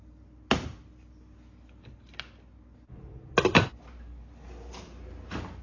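Kitchen clatter from a pot and its glass lid: a few sharp knocks and clinks as the pot is set on the stovetop and the lid goes on. The loudest is a quick cluster about three and a half seconds in.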